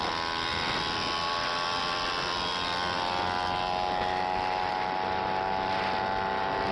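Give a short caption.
Small two-stroke moped engines buzzing at high revs.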